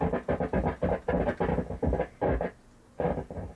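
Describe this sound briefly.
The Philco wireless remote control being operated by hand.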